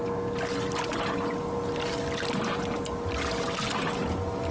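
Water lapping and trickling against the hull of a bass boat, with a steady faint hum and a few light knocks.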